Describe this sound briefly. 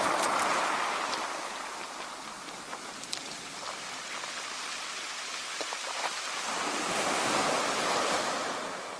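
Small waves washing up a pebble beach.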